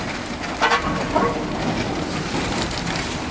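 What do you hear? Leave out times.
Historic Standard-type tram rumbling and clattering.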